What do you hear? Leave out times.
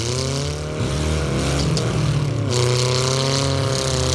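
Several demolition-derby cars' engines revving hard at once, loud and without a break, their revs rising and falling over and over as they push against each other.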